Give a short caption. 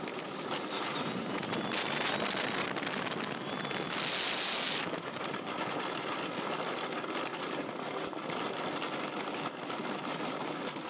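Wind rushing over the microphone of an iPhone riding on a model Cessna, mixed with the plane's motor and propeller, as it rolls along a road.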